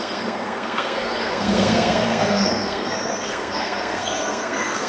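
Outdoor ambience through an open window: a steady hum of distant traffic with small birds chirping high and repeatedly, and a louder passing rumble about two seconds in.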